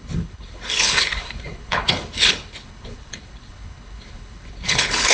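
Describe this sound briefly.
Woodworking handling sounds: scattered light clicks and short scraping swishes.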